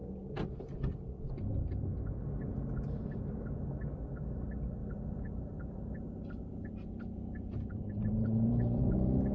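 Hyundai Veloster N's turbocharged 2.0-litre four-cylinder and exhaust heard from inside the cabin, a low steady rumble as the car rolls slowly, with a faint regular ticking in the middle. Near the end the engine note rises and gets louder as the drive mode is switched to Custom, with the exhaust set to Sport+.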